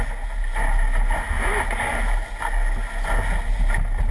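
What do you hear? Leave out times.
Wind buffeting a mast-mounted camera's microphone over water rushing and splashing along a sailing dinghy's hull as it drives downwind through choppy waves and spray.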